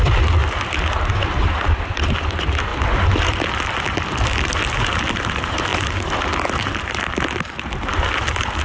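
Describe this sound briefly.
Heavy hurricane rain pouring down in a dense, steady hiss, with gusts of wind rumbling on the microphone that rise and fall.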